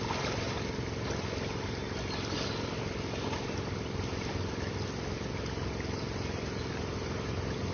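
Steady rush of a shallow river's current flowing around a wading man, with a thin, steady high-pitched whine over it.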